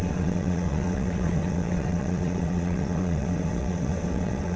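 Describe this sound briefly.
Steady jet aircraft running noise: a constant low rumble with a strong unbroken hum.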